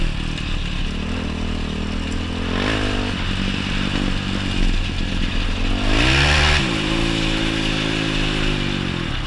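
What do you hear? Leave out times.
Yamaha YFZ450's single-cylinder four-stroke engine under hard riding, its revs rising and falling repeatedly as the throttle is worked, with several sharp rev-ups.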